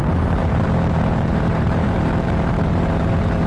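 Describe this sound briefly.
BS6 Royal Enfield Classic 350's single-cylinder engine and exhaust running hard at its top speed of about 110 km/h. The note holds steady.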